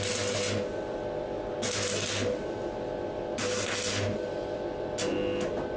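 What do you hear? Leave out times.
Electric arc welder tack-welding steel grate bars.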